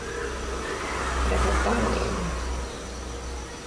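Handling noise: a rustle with a low rumble as the fabric and the camera are moved, loudest in the middle and fading near the end.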